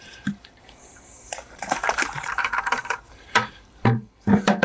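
Fine borate powder scooped from a plastic bucket and thrown onto pool water, giving a spell of splashy hiss, followed near the end by a few sharp knocks.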